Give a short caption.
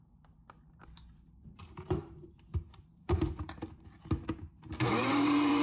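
A few clicks and knocks.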